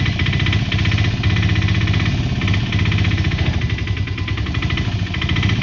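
Mahindra Alfa auto-rickshaw engine running with a rapid, even clatter as the three-wheeler climbs a steep dirt track.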